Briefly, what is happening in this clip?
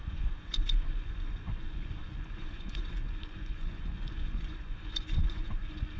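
Bicycle riding along a concrete sidewalk, heard from the rider's position: a steady low rumble of tyres and passing air, with scattered sharp clicks and rattles from the bike.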